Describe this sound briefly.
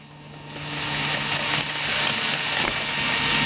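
Plarail Advance motorized toy Shinkansen trains running on plastic track: a dense, rain-like rattle of motors and wheels on the plastic rails.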